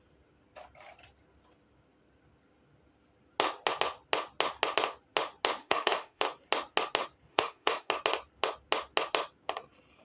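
Handling of a small plastic toy frying pan: a brief soft clatter about half a second in, then a quick, even run of sharp plastic clicks, about four a second, lasting some six seconds.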